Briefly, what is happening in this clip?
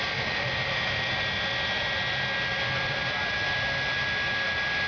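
Jet engine of a jet-powered 1957 Chevy semi truck running steadily: a loud rush with a high whine over it.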